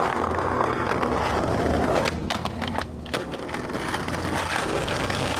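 Skateboard wheels rolling on concrete. About two seconds in comes a quick run of sharp clacks of the board on the ground, and then it keeps rolling.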